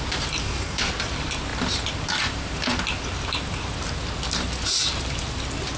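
Eating by hand: scattered wet mouth clicks and smacks of chewing rice and egg with chili soy sauce, mixed with fingers picking food from a stainless steel tray, the loudest a brief hissy smack near the end. A steady low hum runs underneath.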